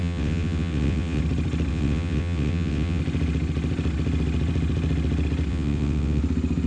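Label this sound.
engine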